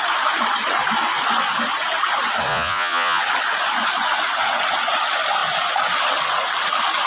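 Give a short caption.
Rain-swollen muddy river rushing steadily, a constant noise of flowing water.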